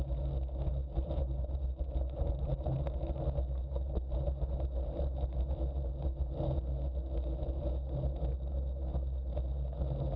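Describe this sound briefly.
Engine of a knobby-tyred off-road vehicle running steadily at low speed, with a constant low hum that holds its pitch throughout.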